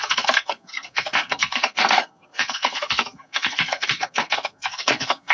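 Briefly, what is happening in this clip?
Typing on a computer keyboard.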